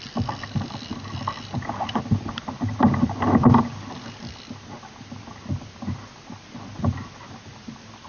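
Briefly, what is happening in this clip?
Small waves slapping against a plastic kayak hull, with irregular knocks and thumps.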